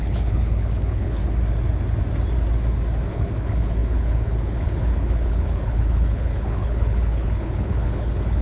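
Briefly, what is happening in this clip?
Vintage tractor engine running steadily with a heavy low rumble.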